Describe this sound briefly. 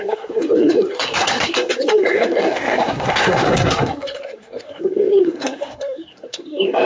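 A flock of domestic pigeons cooing continuously, many voices overlapping into a steady low hum. A few short rustling bursts break through.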